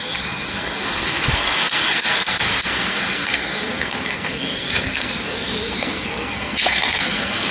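Radio-controlled on-road car running laps, its motor whine rising and falling as it speeds up and slows for the corners. A few sharp clicks cut through, with a louder cluster about six and a half seconds in.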